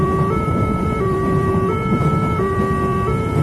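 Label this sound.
level crossing alarm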